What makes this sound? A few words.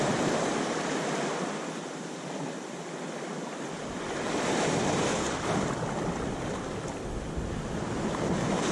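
ocean waves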